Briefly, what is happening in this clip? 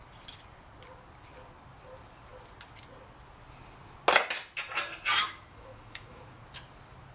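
Metal hand tools, a ratchet, socket and pliers, being picked up, fitted and set down on a metal workbench: scattered clinks and clicks in short clusters.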